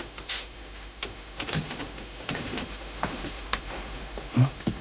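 Footsteps and light knocks in a quiet room: irregular short clicks, roughly one or two a second, with two sharper ones, one near the middle and one about three-quarters through.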